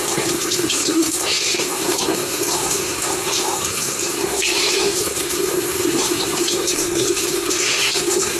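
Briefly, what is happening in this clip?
Thin stream of water from a bathroom mixer tap running steadily into a ceramic sink, with irregular small splashes and ticks as a cat laps at the stream.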